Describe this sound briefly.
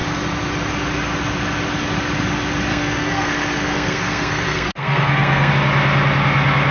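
Busy ferry quayside beside a docked passenger ship: a steady machinery hum under a continuous noisy background.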